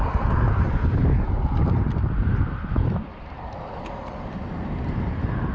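Wind buffeting the camera microphone in a heavy low rumble, which drops off sharply about two and a half seconds in and then slowly builds again.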